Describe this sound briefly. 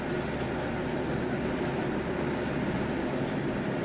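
Steady road and engine noise heard inside a moving vehicle's cabin, with a low, even hum.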